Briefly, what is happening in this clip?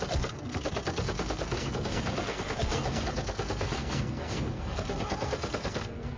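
Machine-gun fire.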